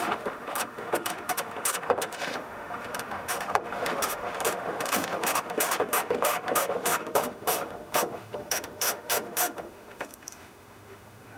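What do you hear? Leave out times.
Socket ratchet clicking rapidly as it backs out the 5/16-inch bolts holding a starter solenoid to the inner fender.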